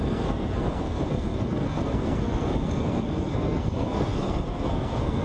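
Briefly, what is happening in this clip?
Wind rushing over the microphone, together with the engine and tyre noise of a motorbike riding steadily along a road.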